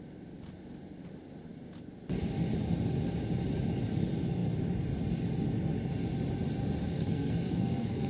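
Steady low roar of a gas-fired foundry furnace burner, starting abruptly about a quarter of the way in; before it, only a faint low hum with a few light clicks.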